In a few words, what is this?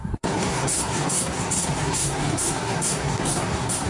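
scratching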